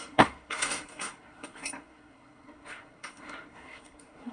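Tableware clinking and knocking as rice is scooped with a spoon from a rice cooker's inner pot: one sharp click a little under half a second in, then a string of lighter clinks.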